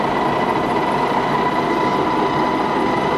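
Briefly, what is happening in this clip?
Giant Cincinnati milling machine face-milling the steel face of a Kohlswa anvil with a dry-running carbide cutter.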